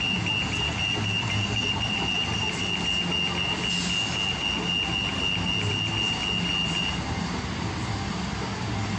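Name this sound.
crossing beeper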